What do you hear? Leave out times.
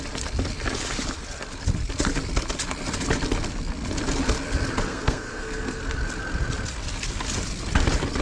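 Mountain bike being ridden along a dirt singletrack: tyres rolling over the trail with constant chain and frame rattle, and wind noise on the microphone.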